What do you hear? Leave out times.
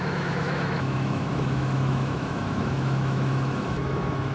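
Motor vehicle engine running steadily with a low, even hum.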